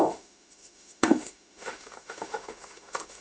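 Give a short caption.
Wooden spoon stirring wet fine bulgur and semolina in a plastic bowl.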